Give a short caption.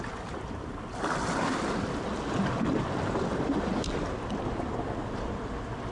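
Sea waves washing and breaking on a rocky shore in slow surges, with wind buffeting the microphone.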